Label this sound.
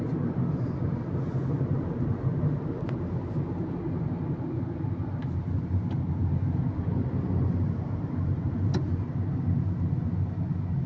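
car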